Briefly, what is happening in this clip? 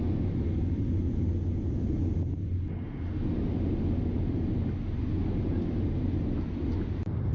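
Cabin noise inside a Boeing 777-300 airliner in flight: a steady, loud, low rumble of engines and rushing air. It changes tone abruptly a few times.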